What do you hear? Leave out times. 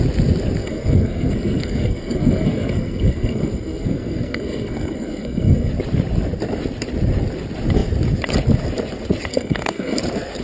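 Wind buffeting a head-worn camera's microphone while riding a mountain bike over a dirt trail: an uneven, low rumble, with sharp clicks and rattles from the bike now and then.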